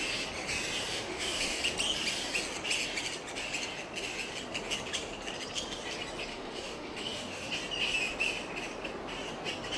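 A roosting colony of fruit bats keeps up a steady, dense chatter of high, short chirps and squeaks.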